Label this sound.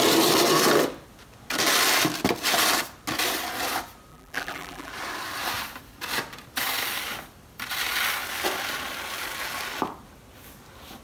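snow shovel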